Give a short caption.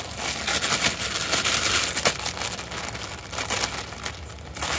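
Clear plastic packaging bag crinkling and rustling as it is handled and pulled open to get batting gloves out.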